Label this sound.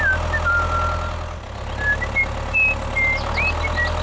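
engine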